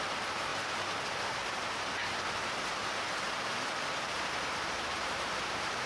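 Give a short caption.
Heavy rain falling steadily, a loud, even hiss.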